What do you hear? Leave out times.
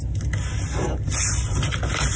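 Paper being folded and creased by hand: irregular rustling, crinkling and light scraping, with a few sharper crackles, over a faint steady low hum.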